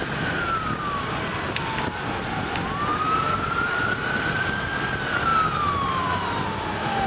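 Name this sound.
siren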